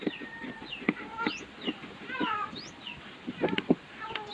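Birds chirping in short, repeated rising calls, with sharp clicks and scrapes of a screwdriver on the small metal screws of a metal dome tweeter; the loudest clicks come about three and a half seconds in.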